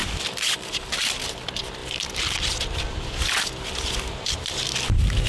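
Fresh green corn husks crackling and tearing as they are stripped from the ears by hand, in a series of short separate rips. Wind rumbles on the microphone near the end.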